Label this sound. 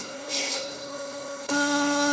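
table saw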